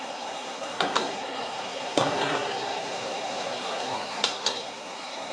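Steady rush of a gas stove burner under a wok of boiling water, with a few sharp clicks of a metal spatula against the steel wok: two about half a second in, one near the middle, and two more close together near the end.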